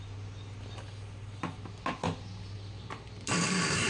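A few handling clicks as the battery pack is connected, then about three and a half seconds in the cordless grass trimmer's electric motor runs briefly for about a second, loud and noisy. The motor has bad bearings.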